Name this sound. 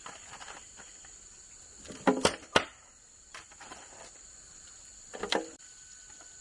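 knocks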